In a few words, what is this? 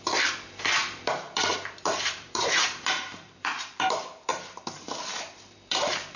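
spoon stirring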